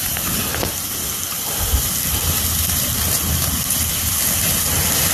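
Steaks sizzling on a metal grate over a wood campfire: a steady hiss, with one sharp pop about half a second in and a few fainter ones later.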